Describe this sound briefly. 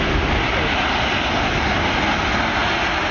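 Boeing 787 Dreamliner's twin turbofans at high thrust during its takeoff roll: a loud, steady jet rush with a deep rumble underneath.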